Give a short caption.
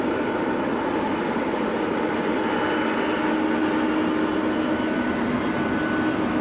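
Boeing 767-200ER's twin jet engines at taxi power as the airliner turns to line up for take-off.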